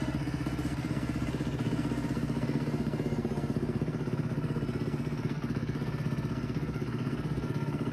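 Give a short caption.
Suzuki RM-Z250 four-stroke single-cylinder dirt bike engine running at a steady idle.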